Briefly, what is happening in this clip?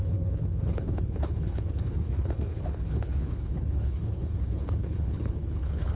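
Steady, loud low rumble of a moving vehicle heard from inside.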